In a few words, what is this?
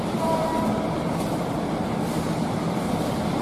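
bus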